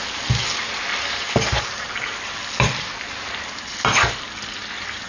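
Shrimp and vegetables sizzling in a nonstick wok while a wooden spatula stirs them. The spatula knocks against the pan about four times, the loudest knock about four seconds in.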